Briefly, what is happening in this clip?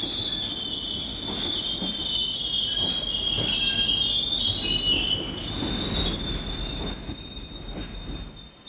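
Train wheels squealing against the rails as a train passes, a steady high-pitched squeal over a low rumble with scattered clicks from the wheels.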